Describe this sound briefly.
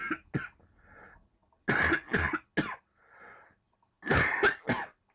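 A man with pneumonia coughing hard into his elbow: three bouts of two or three harsh coughs each, with breaths drawn in between.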